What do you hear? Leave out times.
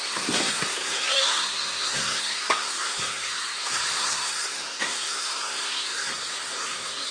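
Several electric RC 2WD buggies racing: high motor whines that rise and fall in pitch as they speed up and slow down, over a steady hiss of tyres on the track, with a few sharp knocks.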